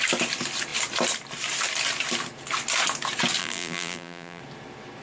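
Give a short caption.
Cut pieces of raw swimming crab shell clattering and crunching against each other and a stainless steel bowl as the bowl is shaken and the pieces are tossed by hand to coat them with salt.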